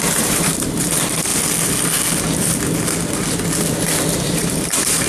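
Silver metallic deco mesh crinkling and rustling as it is gathered into ruffles by hand, with a couple of soft clicks near the end.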